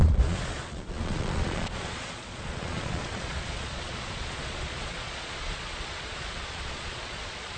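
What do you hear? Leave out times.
Two quarry rock blasts.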